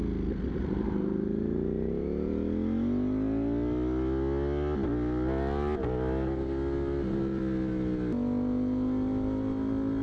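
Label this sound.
motorcycle engine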